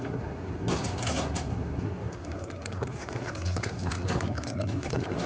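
A cat crunching dry kibble from a bowl: a rapid string of short, crisp crunches, thickest in the second half.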